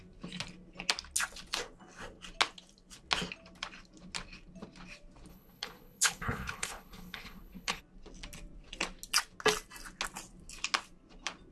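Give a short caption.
Close-miked eating sounds: wet chewing and lip-smacking of seafood stew, a quick run of small sticky clicks.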